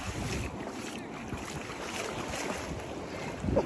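Wind rumbling on a phone microphone over shallow seawater washing and sloshing as someone wades out through the surf.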